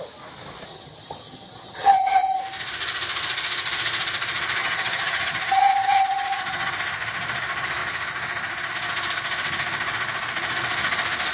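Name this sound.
steam locomotive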